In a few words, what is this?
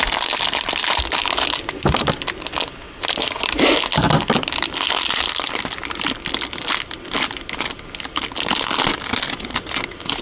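plastic wrapper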